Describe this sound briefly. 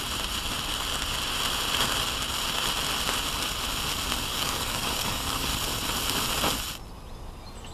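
Red falling-leaf firework fuse burning down after ignition: a loud flare as it lights.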